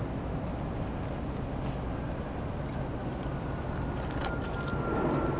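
Steady city-street traffic rumble. About four seconds in, a faint thin high tone comes in and holds.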